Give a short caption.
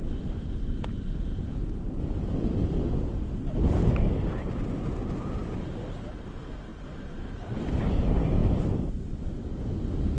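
Wind rushing over the camera microphone as a tandem paraglider flies, swelling and easing in strong surges.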